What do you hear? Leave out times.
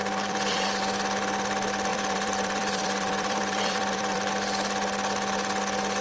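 Film projector running steadily: a constant mechanical whirr with a steady hum.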